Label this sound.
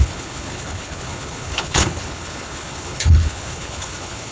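hiss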